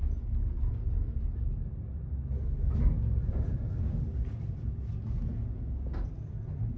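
Chairlift station machinery rumbling deeply and steadily as the chair comes into the station, with a few short clacks and knocks, the loudest about halfway through.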